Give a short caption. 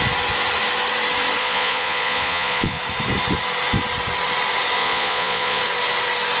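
Power-tool motor whine with the grind of a spinning abrasive on wood.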